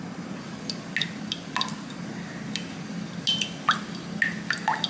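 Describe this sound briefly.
Scattered light clicks and taps of a utensil against a glass measuring jug while a liquid mixture is stirred.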